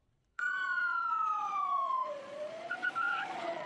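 Police car siren wailing. It cuts in about half a second in, falls slowly in pitch for about two seconds, then rises again, over a haze of street noise.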